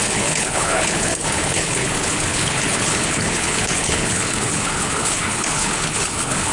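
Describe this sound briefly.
Rib eye steak frying in hot oil in a pan: a steady sizzle with scattered sharp pops of spitting fat.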